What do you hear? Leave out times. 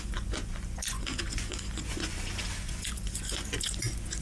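Close-miked chewing of crispy fried chicken: repeated crunches and small clicks at an irregular pace, over a steady low hum.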